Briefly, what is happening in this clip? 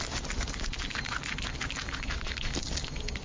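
Ground squirrel chewing a dandelion stem and flower right into a small microphone: fast, crisp nibbling and crunching clicks, with a low rumble underneath.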